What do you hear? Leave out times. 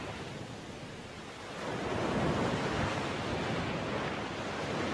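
Surf breaking and washing up a sandy beach: a steady hiss of water that swells and ebbs with each wave.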